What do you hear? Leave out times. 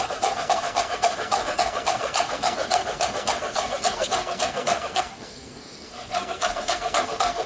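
Chef's knife mincing fresh cilantro on a plastic cutting board.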